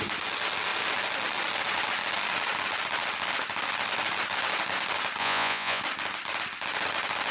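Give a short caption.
Ground fountain firework spraying sparks with a dense crackling hiss.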